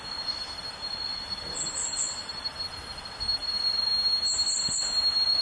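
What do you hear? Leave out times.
Forest insects calling.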